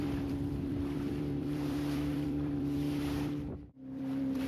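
An engine running at a steady pitch, with wind on the microphone. Near the end the sound cuts out for a split second and comes back at a slightly lower pitch.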